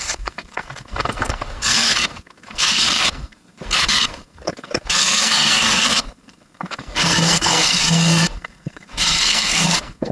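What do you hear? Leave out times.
Bowl gouge cutting a wooden bowl spinning on a lathe: a run of short hissing scrapes, about nine cuts with brief pauses between them.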